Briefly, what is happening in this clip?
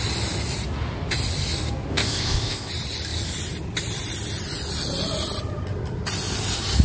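Aerosol can of chrome spray paint hissing in a string of short bursts with brief breaks.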